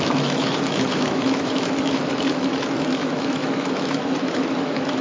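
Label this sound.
roller test stand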